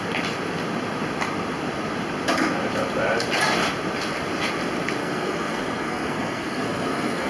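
Forklift engine running with a steady, even drone as the forklift reverses slowly, with a couple of short sounds about two and a half and three and a half seconds in.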